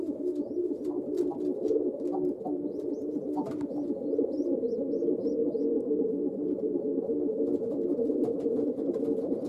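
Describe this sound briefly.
Domestic pigeons cooing without pause, several birds overlapping into a steady low burbling, with a few brief rustles in between.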